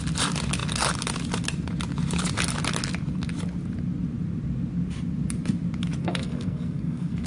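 Foil wrapper of a Pokémon card booster pack being torn open and crinkled: a dense crackle for about three seconds, then only occasional rustles as the cards are pulled out.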